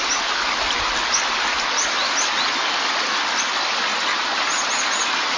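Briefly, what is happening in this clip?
Steady rush of a waterfall with small birds chirping on and off over it: short, sharp, rising chirps and a few quick trills.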